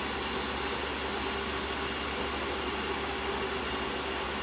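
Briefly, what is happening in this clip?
Ninja countertop blender running steadily, blending soaked puppy kibble and water into a thick mush.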